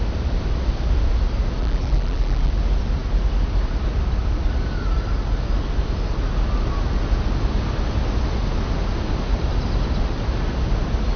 easter Sunday late afternoon, nice breeze in my beloved group of poplar trees on former Tempelhof airport.
(Sony PCM D50, DPA4060)